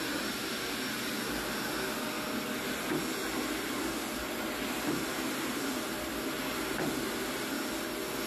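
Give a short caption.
A canister vacuum cleaner running steadily with a faint whine.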